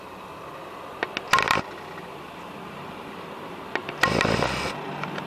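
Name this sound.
airplane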